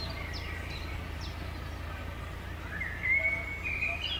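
Small birds singing, with short chirps early on and a longer rising call about three seconds in. A steady low hum runs underneath.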